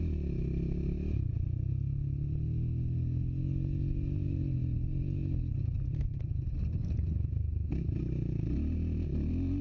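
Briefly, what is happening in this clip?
Suzuki LT-R450 quad's single-cylinder four-stroke engine being ridden hard, revving up and dropping back again and again as the throttle opens and closes.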